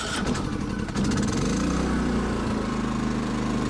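Champion 3400-watt dual-fuel portable generator, fed from a propane tank, just started on the electric-start button with the choke pulled. It runs unevenly for the first second, then picks up and settles into a steady run with economy mode off.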